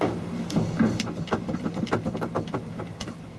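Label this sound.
milling machine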